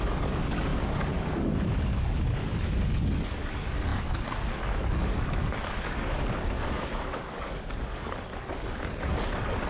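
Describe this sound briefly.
Wind rushing over the camera microphone during a downhill ski run, with the steady hiss and scrape of skis sliding on the snow.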